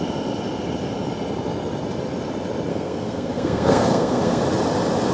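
Hot air balloon's propane burner firing: a steady rushing noise that swells louder and hissier about three and a half seconds in as a burn opens up.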